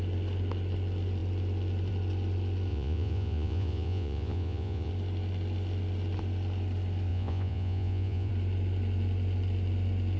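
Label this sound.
hum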